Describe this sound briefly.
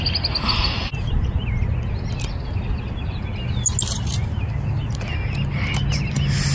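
Birds chirping and calling off and on over a steady low rumble.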